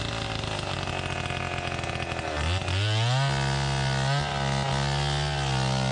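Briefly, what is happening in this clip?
Two-stroke chainsaw cutting coconut palm, its engine revving up and down.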